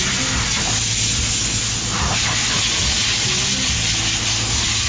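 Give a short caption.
Angle grinder running steadily against a sheet-steel floor pan, grinding down plug welds: a continuous hissing grind of the disc on the metal.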